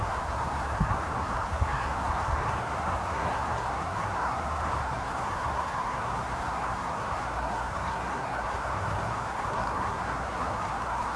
electric crackling from newly build 380kV high voltage power line, passing-by train
(Sony PCM D50)
Deutschland, 26 January 2022